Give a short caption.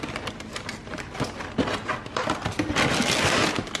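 Plastic bag and cardboard box crinkling and rustling as frozen bites are taken out by hand.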